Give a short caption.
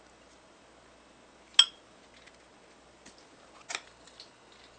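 A metal fork clinking against ceramic dishes while someone eats.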